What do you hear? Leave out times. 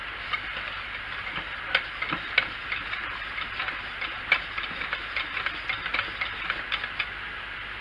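Wire balloon whisk clicking and scraping against the sides of a slow-cooker crock as lye solution is whisked into the oils for soap.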